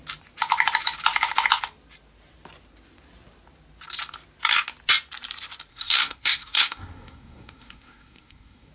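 Plastic toy dart shotgun being handled and loaded with a suction-cup dart. A buzzing plastic rattle comes about half a second in, then a string of sharp plastic clicks between about four and a half and six and a half seconds in.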